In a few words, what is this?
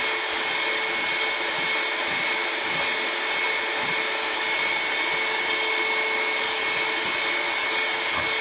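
hand mixer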